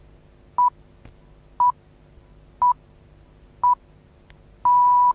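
BBC Greenwich Time Signal: five short 1 kHz pips a second apart, then a longer sixth pip marking the exact start of the minute, over a faint hum. The recording cuts off just after the last pip.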